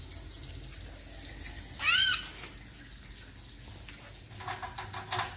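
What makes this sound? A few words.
songbird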